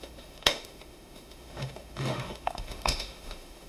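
Light clicks and taps from a Makita backpack vacuum's corrugated plastic hose being handled: one sharp click about two-thirds of a second in, then a few softer taps near the end.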